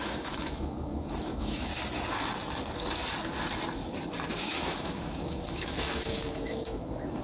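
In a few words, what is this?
broom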